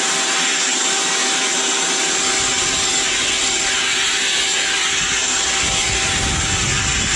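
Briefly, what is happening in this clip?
Vacuum cleaner running steadily with a constant high whine as its hose nozzle is drawn over a dog's coat.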